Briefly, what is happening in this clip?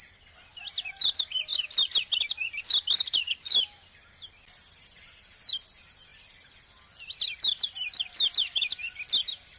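Yellow white-eye (kecial kuning) chirping in three bursts of rapid, sharp, high notes, with scattered single chirps between them, over a steady high hiss.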